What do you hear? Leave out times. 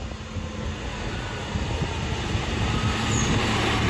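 Alstom Coradia Lint 41 diesel multiple unit approaching along the platform, its engine hum and rail rumble growing steadily louder as it comes close.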